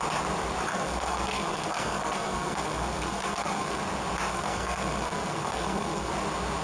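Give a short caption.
Plastic vacuum-sealer bag crinkling and ticking as it is handled and smoothed into the open vacuum sealer's tray: a scatter of light, irregular clicks over a faint steady hum.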